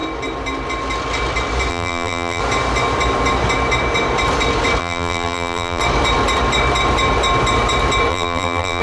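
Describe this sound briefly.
Clinchfield EMD F7 diesel locomotive No. 800 approaching with its bell ringing steadily, growing louder as it nears, over a low rumble.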